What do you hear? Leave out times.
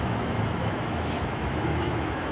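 City street traffic noise: a steady rumble of passing vehicle engines and tyres.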